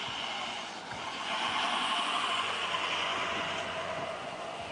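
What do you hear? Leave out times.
A van driving past close by.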